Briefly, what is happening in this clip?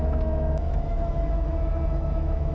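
Caterpillar 299D2 compact track loader's diesel engine running steadily under load while pushing brush, with a steady high whine over the low drone.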